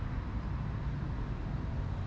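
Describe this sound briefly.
Steady city road traffic.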